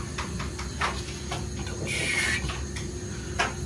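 Metal spoon scooping thick sauce from a ceramic bowl: a few light clicks and a short scrape about two seconds in, over a steady low hum.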